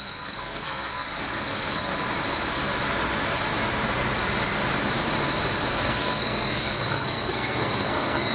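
Freight train's diesel locomotives approaching out of a rail tunnel, their rumble growing steadily louder. A steady high whine sounds throughout.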